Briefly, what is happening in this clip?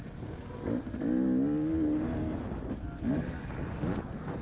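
Enduro motorcycle engine heard close up from the bike, revving hard again and again.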